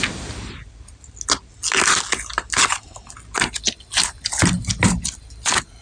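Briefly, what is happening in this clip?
Slime being squeezed, stretched and peeled by hand: irregular sticky clicks and crackles.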